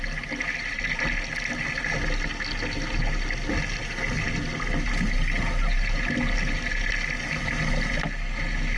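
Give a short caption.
Water rushing and splashing along the hull of a Phantom sailing dinghy under way in gusty wind, with a steady low rumble of wind on the microphone.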